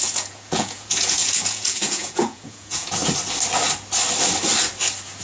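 Plastic wrapping and a polyethylene foam packing insert being handled: irregular rustling and crinkling, with a few dull knocks and foam creaks as the top foam layer is lifted.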